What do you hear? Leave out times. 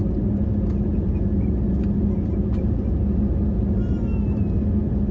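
Inside a jet airliner's cabin during the takeoff roll: the engines at takeoff thrust give a loud, steady rumble with a steady hum, along with the rumble of the wheels on the runway.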